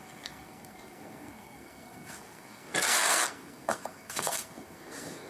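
Rustling of packaging being handled: one short loud rustle about two and a half seconds in, then a few smaller rustles.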